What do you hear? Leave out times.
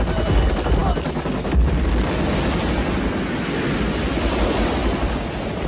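Sustained, dense automatic gunfire from a war-film battle soundtrack, continuous and loud, over a steady low rumble.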